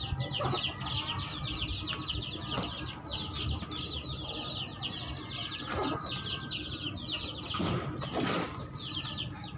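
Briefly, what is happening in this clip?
Chickens clucking over a steady run of rapid, high-pitched chirping, with occasional scrapes and knocks from a shovel digging into soil.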